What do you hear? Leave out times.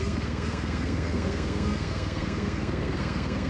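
Kawasaki KX250 four-stroke single-cylinder motocross engine, heard close up from a camera mounted on the bike. It revs briefly, its pitch sweeping up and down.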